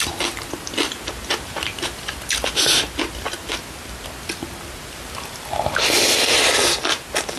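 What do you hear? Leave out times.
Close-miked eating of acorn jelly rice in icy cold broth: crisp crunching and chewing of kimchi and vegetables, many small crackling bites throughout.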